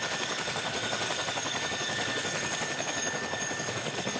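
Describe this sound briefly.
CH-47F Chinook tandem-rotor helicopter running, with rotor noise and a high, steady turbine whine from its two Lycoming T55 turboshaft engines.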